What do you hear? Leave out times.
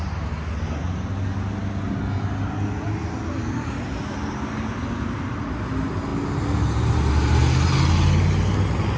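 Motorcycles and cars passing one after another as they pull away, their engines revving up and dropping back, each engine note rising and falling as it goes by.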